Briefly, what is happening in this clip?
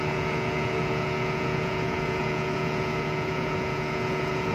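Yamaha 200 hp two-stroke V6 outboard motor running steadily at high speed, with a constant engine note over the rush of the boat's wake and spray.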